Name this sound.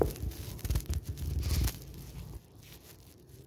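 rustling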